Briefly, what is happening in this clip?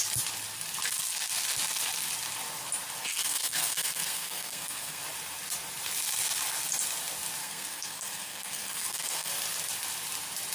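Batter-coated sweet potato sticks deep-frying in hot oil in a wok.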